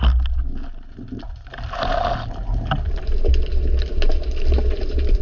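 Water noise picked up by an underwater action camera: a low rumble of moving water with scattered clicks and crackles, a short hiss about two seconds in, and busier water movement in the second half.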